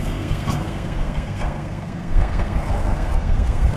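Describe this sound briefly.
Bobcat S740 skid-steer loader's diesel engine running under load as the machine drives and turns, its pitch rising and falling with the throttle.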